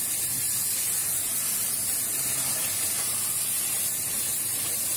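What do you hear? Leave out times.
Scarpavapor shoe-cleaning machine's hand nozzle spraying cleaning foam onto a shoe, a steady, unbroken hiss.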